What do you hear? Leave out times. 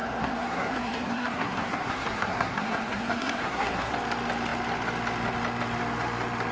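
1970 Case 350 crawler loader's engine running steadily at low revs.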